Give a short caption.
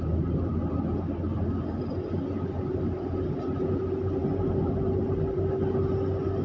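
Car driving, its engine and tyre noise heard from inside the cabin as a steady rumble with a held drone.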